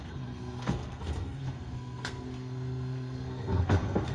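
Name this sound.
garbage truck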